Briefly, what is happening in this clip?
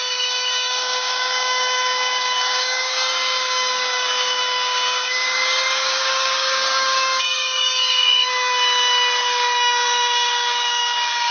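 Makita 3709 530-watt trim router running at speed, its bit cutting a circular groove through a thin sheet on a circle-cutting guide: a steady high whine with cutting noise.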